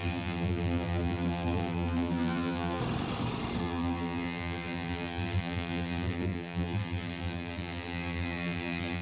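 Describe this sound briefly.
Street traffic and vehicle engines running and passing, broken by two abrupt cuts.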